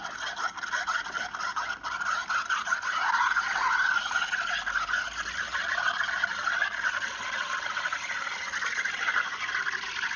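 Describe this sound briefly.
Steam wand of a Gaggia Espresso Color espresso machine frothing milk in a glass jug: steam hissing into the milk.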